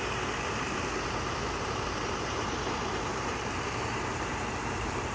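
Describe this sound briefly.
A heavy engine running at a steady speed, loud and unchanging.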